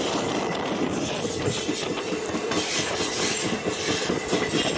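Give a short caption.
Local passenger train running along the track, heard from on board: a steady rumble and rattle of wheels and carriages in motion.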